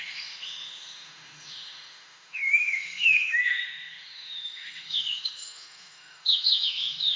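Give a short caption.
Several songbirds singing and chirping, with overlapping phrases of short whistled notes, downslurred chirps and quick high trills that come in bursts with brief pauses between.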